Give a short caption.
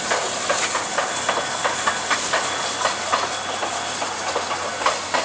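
C58 steam locomotive and its passenger coaches passing: a steady steam hiss that grows louder.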